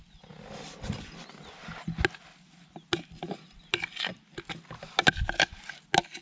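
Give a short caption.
Sharp clicks and knocks at irregular intervals.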